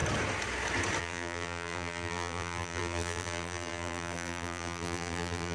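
Electric jigsaw running steadily as it cuts out the traced bottom panel of a wooden boat.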